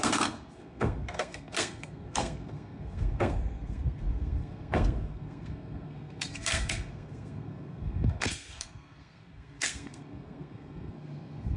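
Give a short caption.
CZ Bren 2 Ms rifle being handled and worked.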